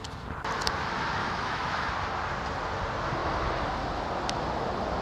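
Steady traffic noise from the A55 dual carriageway overhead, coming in suddenly about half a second in, with a few light clicks over it.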